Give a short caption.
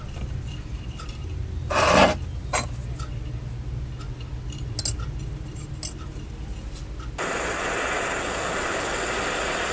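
Handwork with thin metal wire and small brass weights on a soldering board: scrapes, light metallic clicks and a few sharp taps as the wires are pinned and the weights set down.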